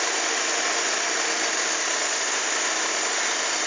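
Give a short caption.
Wood-Mizer LT40 portable band sawmill cutting through a log: its band blade runs through the wood with the engine running under load as the saw head feeds along the log. The sound is a steady, loud, hissing saw noise throughout.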